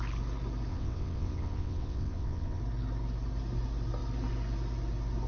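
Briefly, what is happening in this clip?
Water running steadily in a bathtub.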